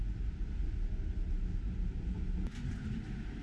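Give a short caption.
Metro train running through a tunnel, heard from inside the carriage as a loud, steady rumble with a few faint clicks.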